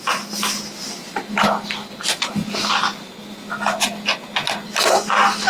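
Scattered clicks and rustling, handling noise that grows busier near the end, over a faint steady hum.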